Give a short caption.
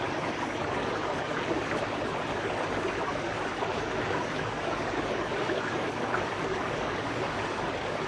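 Steady rush of running water, even and unbroken.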